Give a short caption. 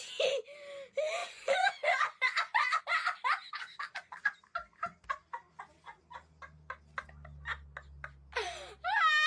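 A boy in a fit of laughter.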